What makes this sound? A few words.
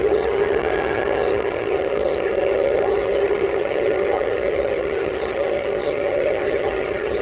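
train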